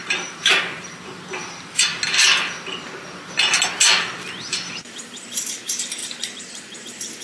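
Powder-coated steel hitch bar clanking against the cargo carrier's square steel arm as it is slid in and worked to line up the bolt holes: about five sharp metallic clanks with a short ring in the first half, then lighter taps and scraping.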